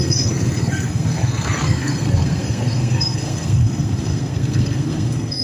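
Honda CG 125's single-cylinder four-stroke engine running at low speed, a steady low rumble, with motorbikes and vans of the street traffic around it. A few faint short high tones sound over it.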